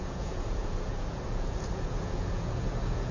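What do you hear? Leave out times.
Steady low rumble of a car's engine and tyres heard from inside the cabin as it moves slowly in city traffic.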